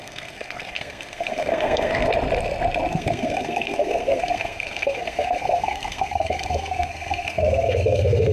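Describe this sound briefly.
Underwater ambience picked up by a camera held below the surface: a steady watery hiss with scattered faint clicks.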